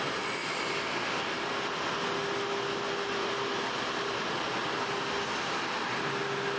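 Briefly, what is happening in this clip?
R-1325ATC CNC router running.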